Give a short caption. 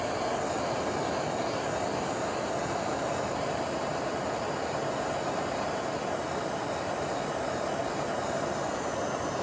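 Handheld gas blowtorch.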